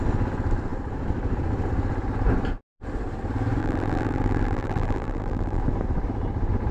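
Motorcycle engine running while riding, heard under heavy low rumbling wind noise on the microphone. The sound drops out completely for a moment about two and a half seconds in, then carries on the same way.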